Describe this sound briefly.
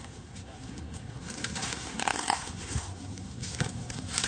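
Dry sand-and-cement blocks crushed and crumbled by hand: gritty crunching as the lumps break.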